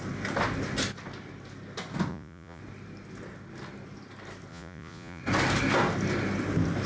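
A wooden spoon stirring thick soup in a stainless steel pot, with a few light knocks against the pot. About two-thirds of the way through, a louder, even rustling noise sets in and carries on.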